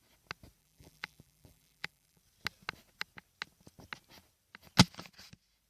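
Irregular clicks and knocks of a handheld phone being jostled while its holder walks, with one much louder knock a little over four and a half seconds in.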